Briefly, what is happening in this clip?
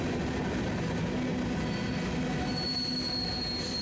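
Union Pacific freight train of covered hopper cars rolling steadily past, its steel wheels running over the rails.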